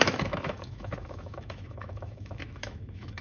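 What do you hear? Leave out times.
Handling of a pancake-mix packet.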